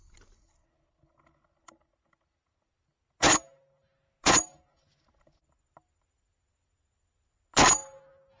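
Three shotgun shots at doves in flight: two about a second apart, then a third about three seconds later, each with a short ringing echo. The last shot hits a dove.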